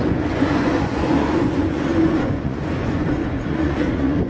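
Vintage 1904 ASEA-built SSB A2 electric tram running along street track: wheels rolling on the rails, with a steady hum that shifts slightly in pitch. Heard from the open front platform.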